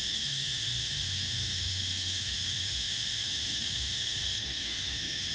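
Steady, unbroken high-pitched chirring of an insect chorus.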